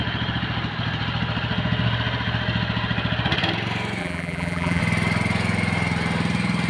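Rover Rancher riding lawn mower's engine running steadily as the mower is driven, with a brief break in the sound about three and a half seconds in and a faint high whine over the engine afterwards.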